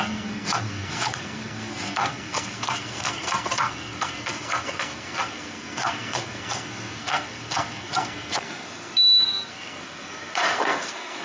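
Chef's knife slicing a carrot on a wooden cutting board: a run of sharp knocks on the board, about two to three cuts a second. Near the end the chopping stops; a short high beep is followed by a knock, then a faint steady hum with a high whine.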